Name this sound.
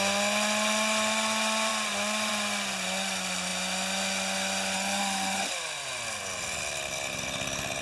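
chainsaw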